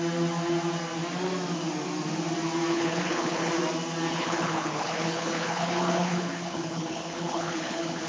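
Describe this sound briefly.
Multirotor photo drone in flight, its electric motors and propellers giving a steady many-toned buzz whose pitch wavers slightly as the motors adjust.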